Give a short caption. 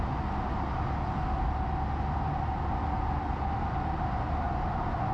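LA Metro rail car running, heard from inside.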